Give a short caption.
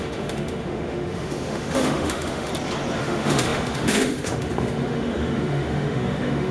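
Center-opening elevator doors sliding shut.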